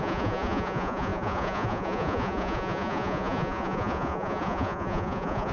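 Strong wind in a blizzard buffeting the camera microphone, a steady low rushing noise.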